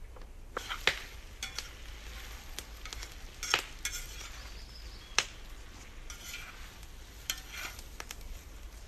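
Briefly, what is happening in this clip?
Meat and vegetables frying in a saj pan, with a metal utensil stirring and clinking against the pan.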